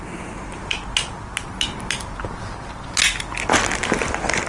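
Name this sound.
plastic packaging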